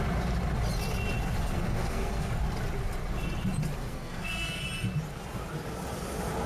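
Taxi's engine and road noise as a steady low rumble heard from inside the cabin, with a few short high beeps scattered through it.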